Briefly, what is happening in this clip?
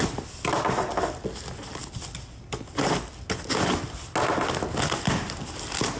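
Cardboard box being opened and handled by hand: an irregular run of sharp crackles, tears and knocks from the cardboard flaps and packaging.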